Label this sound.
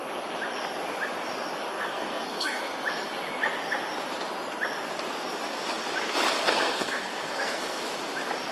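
forest ambience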